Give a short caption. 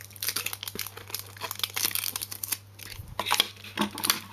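Toy packaging card crinkling and tearing as hands work accessories free of it.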